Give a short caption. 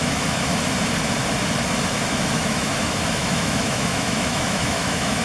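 Fast-flowing river water rushing: a loud, steady, even noise with no breaks.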